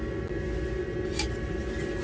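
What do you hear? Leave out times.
Steady mechanical hum of a running fan or motor, with several fixed tones.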